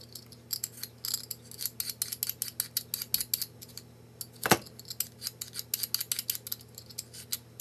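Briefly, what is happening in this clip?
Kitchen knife cutting carrots on a cutting board, played at double speed.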